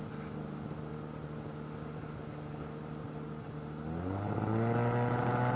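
Wag-Aero light aircraft's piston engine and propeller, heard from inside the cockpit, running at low power with a steady drone during the landing rollout. About four seconds in the throttle is opened and the engine note rises and grows louder, then holds at the higher power.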